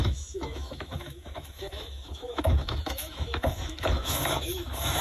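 Handling noise: a few soft knocks, spaced irregularly, with faint rustling between them, as the phone and a plastic snake tub are moved about.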